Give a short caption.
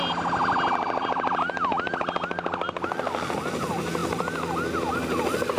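Low-flying helicopter herding reindeer: steady rotor chop.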